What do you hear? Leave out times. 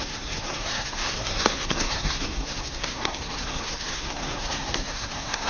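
E-bike rolling along a trail: steady tyre and wind noise on the mic.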